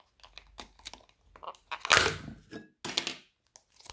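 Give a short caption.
A plastic tub of slime being opened and handled.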